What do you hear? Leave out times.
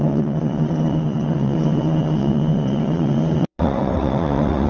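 Rolls-Royce Dart turboprop engines of a Fokker F27 heard from inside the cabin while taxiing: a steady drone with a thin high whine.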